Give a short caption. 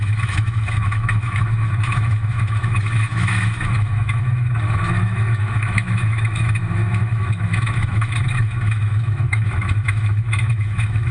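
Rally car's engine running hard at speed, heard from inside the stripped cabin as a loud, steady drone with gravel and road noise from the tyres.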